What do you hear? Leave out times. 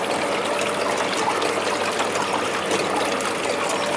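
Water trickling steadily in a model stream and water-wheel basin of a mechanical nativity scene.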